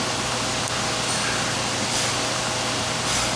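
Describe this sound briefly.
Steady workshop machine hum with a low drone and a faint high whine.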